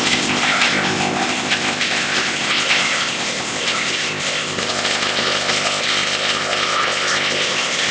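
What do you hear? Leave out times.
International Harvester tractor engine driving a PTO wood chipper that is shredding poplar limbs, a steady loud drone whose tone shifts a few times.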